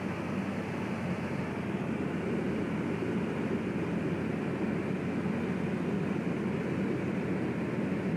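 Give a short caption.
Light aircraft's propeller engine droning steadily in cruise, heard inside the cabin.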